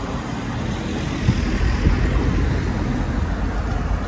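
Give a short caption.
Street traffic noise.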